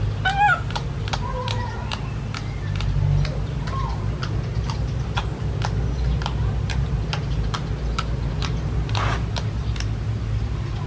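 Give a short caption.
Baby macaque giving a few short, high, meow-like cries.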